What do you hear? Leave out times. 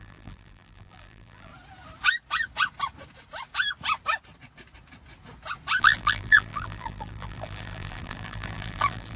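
Small dog whining and whimpering in short, high-pitched cries that rise and fall, in three clusters with quiet gaps between them. It is whining at being tied to the car's passenger seat.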